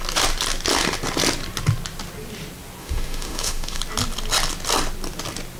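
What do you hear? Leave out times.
Plastic wrapper of a trading card pack being torn open and crinkled.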